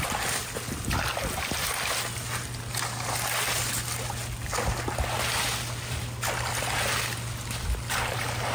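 A long-handled rake dragged through wet leaves and shallow running runoff water, splashing and scraping in repeated strokes about once a second over the steady trickle of the flow.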